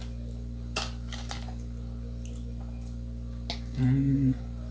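Metal fork clicking against a plastic bowl a few times while eating, over a steady low electrical hum. About four seconds in, a short hummed "mm" from the man as he chews.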